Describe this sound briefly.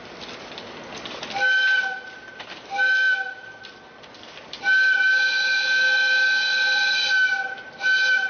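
Old electric locomotive's whistle sounding in blasts: three short toots.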